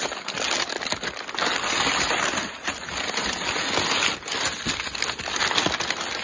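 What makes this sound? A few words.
packing paper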